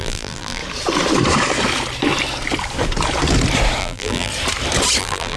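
Water splashing in irregular bursts beside a kayak as a hooked largemouth bass thrashes at the surface during the fight.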